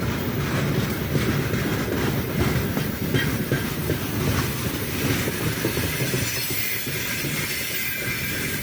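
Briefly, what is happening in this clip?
Heavy freight train's open gondola wagons rolling past close by: a steady rumble of steel wheels on the rails, with clickety-clack as the wheels cross rail joints.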